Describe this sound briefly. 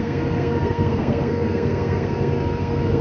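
A ship's engine running steadily with a low drone, a faint steady whine above it.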